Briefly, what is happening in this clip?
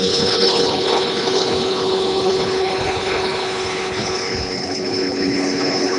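Homemade model air boat's propeller motor running at a steady, even pitch as the boat cruises across the water.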